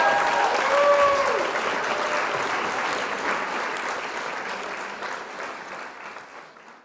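Crowd applauding, with a few cheering whoops in the first second or so, fading out gradually to nothing at the end.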